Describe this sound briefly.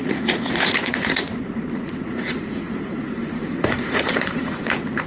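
Clear plastic zip-top snack bag crinkling as it is handled and opened, in short bunches of rustles.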